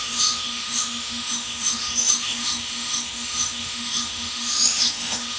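Revlon One-Step hot air brush running steadily: a motor hum with a constant whine under a rush of air, which rustles and swells unevenly as the bristled barrel is pulled through the hair.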